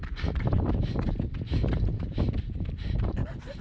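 Wind buffeting the microphone of a handheld camera, with a runner's rhythmic footfalls on a gravel road and hard breathing. It cuts off abruptly about three seconds in, giving way to quieter car-cabin sound.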